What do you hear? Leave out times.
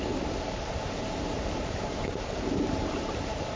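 Underwater sound picked up by a snorkeler's camera: a steady, muffled rush of water with scattered sharp clicks and knocks.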